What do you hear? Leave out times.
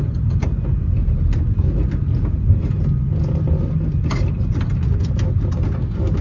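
Scattered small clicks and rustles of wires and connectors being handled behind the dashboard, over a low steady background rumble.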